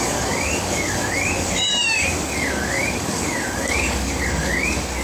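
A bird singing in the background: a run of sliding whistled notes that rise and fall over and over. A louder, fuller call comes once, about one and a half seconds in.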